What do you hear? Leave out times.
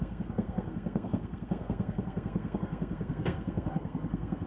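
A boat engine running steadily close by, its firing pulses fast and even.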